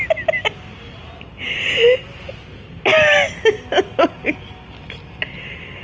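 Cat rummaging inside a leather purse, rustling and shifting the things in it, with a few short bursts of a person's laughter, the loudest about two and a half seconds in.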